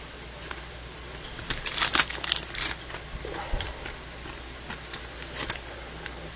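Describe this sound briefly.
Soft plastic penny sleeves crinkling and rustling in irregular spells as trading cards are slid into them one after another, with a few soft knocks on the table.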